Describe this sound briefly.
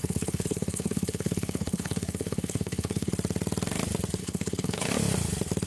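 Nexus 125 scooter's single-cylinder engine heard through aftermarket exhaust silencers. The tail of a rev dies away.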